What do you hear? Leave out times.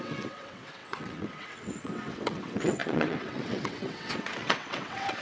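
Tennis rally on a clay court.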